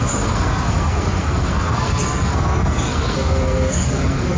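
Outdoor background: a steady low rumble with a few brief, high bird chirps now and then.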